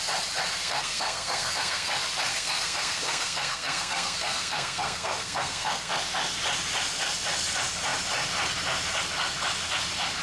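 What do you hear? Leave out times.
Pere Marquette 1225, a 2-8-4 Berkshire steam locomotive, passing close, working with a rapid, even chuffing exhaust under a heavy hiss of steam.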